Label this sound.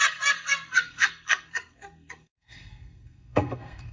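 laughter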